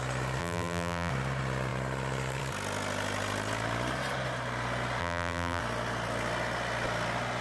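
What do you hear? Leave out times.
Mahindra 575 DI tractor's four-cylinder diesel engine running steadily under load while pulling a heavily loaded sugarcane trolley.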